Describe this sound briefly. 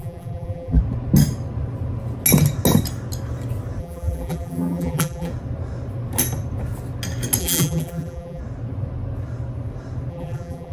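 Adjustable steel wrenches and a uniball press tool clinking and clanking against each other as they are set onto an upper control arm, ready to press in a new uniball.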